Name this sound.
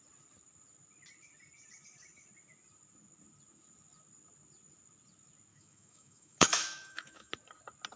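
air rifle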